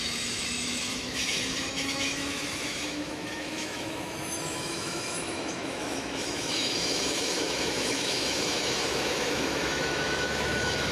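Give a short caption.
BLS electric regional train approaching along the line, its wheels squealing in high tones on and off.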